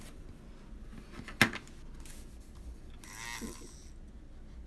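A sharp click, then a Derwent battery eraser whirring for about a second as it rubs colored pencil off the paper to lift highlights.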